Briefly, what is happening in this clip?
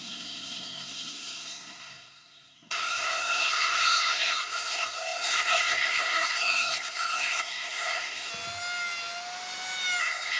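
Maktec circular saw cutting through a thick solid-wood tabletop.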